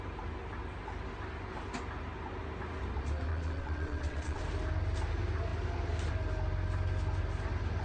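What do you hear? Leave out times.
Interior sound of a Scania N230UD double-decker bus under way: its five-cylinder diesel engine and drivetrain give a steady low rumble, with light rattles and clicks from the cabin fittings.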